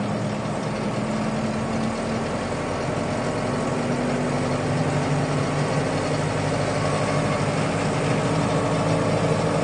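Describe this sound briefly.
Truck engine running, heard from inside the cab as the truck gathers speed on a wet road.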